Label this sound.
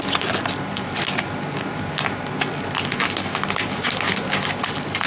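crackling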